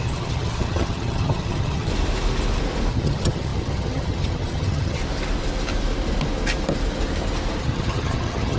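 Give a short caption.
Steady running noise of a car at close range, with a few light clicks of handling.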